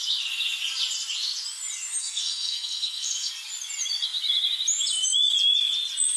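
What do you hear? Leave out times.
Songbirds singing.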